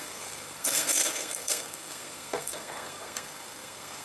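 A short clatter of small hard clicks about a second in, then a couple of single light clicks: dry pasta pieces knocking together as they are handled.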